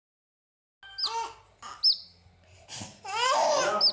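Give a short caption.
A newborn chick peeping in a few short, high cheeps.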